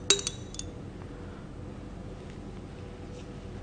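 Glass pipette tip tapped against the inside of a glass conical flask: a few light clinks in the first second, and one more faint clink near the end.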